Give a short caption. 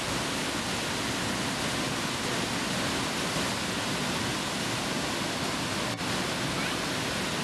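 High Force waterfall on the River Tees pouring its heavy flow into its plunge pool: a loud, steady rush of falling and churning water.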